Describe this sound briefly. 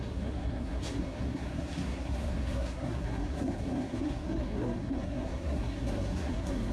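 Freight cars rolling past at speed: a steady rumble of steel wheels on rail, with many quick clicks from the wheels throughout.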